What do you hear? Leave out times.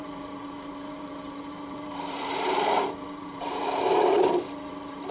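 Wood lathe running with a steady hum while a skew chisel is brought against the spinning workpiece in about nine short cutting passes, each a brief scraping hiss.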